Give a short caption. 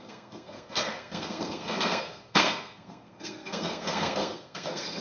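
Kitchen clatter of pots, pans and utensils on a hob, with a metal lid being handled on the pasta pot.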